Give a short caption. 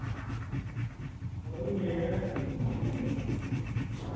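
A crayon rubbing back and forth on paper as a letter is coloured in: a faint, continuous scratching.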